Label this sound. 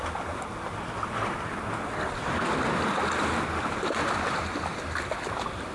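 ocean waves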